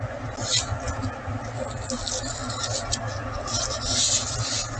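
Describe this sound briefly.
Gravel crunching and scratching in short, faint bursts as a peregrine falcon shuffles her feet on the nest box's gravel floor while settling onto her eggs.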